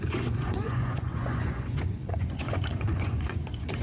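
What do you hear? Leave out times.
Bicycle riding on a path.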